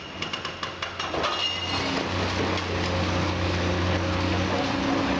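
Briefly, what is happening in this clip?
Demolition excavator's diesel engine running steadily.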